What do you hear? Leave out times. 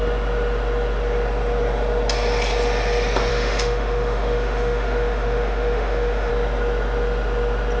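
Steady electrical hum of running bench equipment with a constant mid-pitched whine.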